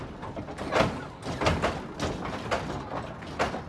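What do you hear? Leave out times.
Lowrider hydraulic suspension being worked from the switch.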